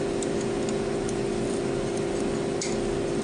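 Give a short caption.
Small metal clicks and taps of tools working at a Jeep tie rod end's nut over a steady shop hum.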